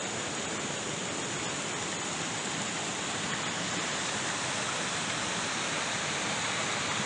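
A shallow river running over rocks and boulders: a steady, even rush of water.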